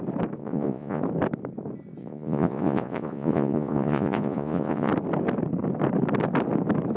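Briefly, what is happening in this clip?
Steel-string acoustic guitar strummed in repeated strokes, with heavy wind buffeting on the microphone.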